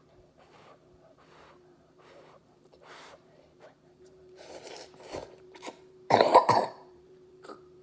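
A child's soft, quick breaths and huffs, then a loud, harsh cough near the end, brought on by the burn of spicy instant noodles.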